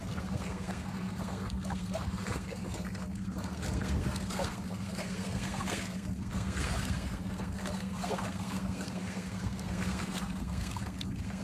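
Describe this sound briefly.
Bow wave rushing and splashing along the hull of a boat under way, in an even wash with irregular splashes. A steady low hum runs underneath.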